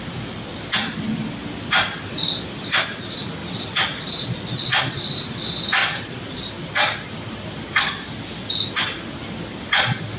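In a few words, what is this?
ticking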